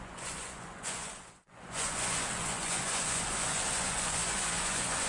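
Plastic packaging rustling and crinkling as it is handled to be opened, with a brief drop to near silence about a second in.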